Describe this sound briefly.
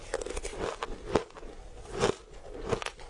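Shaved ice being crunched between the teeth, mouthful after mouthful.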